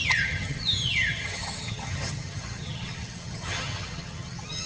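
A baby monkey's high-pitched calls: two falling, whistle-like cries in the first second or so, then a short squeaky call near the end, over a low steady hum.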